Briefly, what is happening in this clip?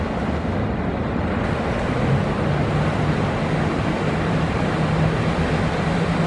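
Twin outboard motors of a ski boat running under power through breaking surf, heard together with the wash of the waves.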